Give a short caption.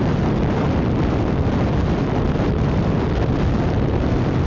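Radio-controlled model airplane in flight, heard from its onboard camera: heavy, steady wind rush on the microphone over the drone of the spinning propeller.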